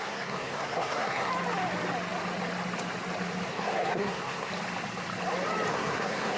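Stream water running steadily over rocks, with the electric motor and gears of a 1/8-scale RC crawler whining up and down in pitch. A sharp knock comes about four seconds in.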